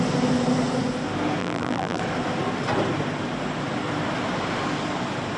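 Automated engine-plant machining and washing station: steady machine hum with the hiss of fluid spraying inside the enclosure. The hum fades after the first second or so, leaving mostly the spray hiss.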